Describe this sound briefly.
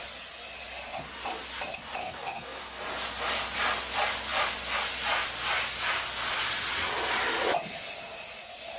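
Spray-foam gun hissing as it sprays polyurethane foam insulation into wall stud cavities, in long spurts that shift in tone several times.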